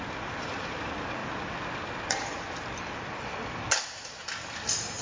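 A series of sharp bangs over a steady street background noise, the loudest about four seconds in.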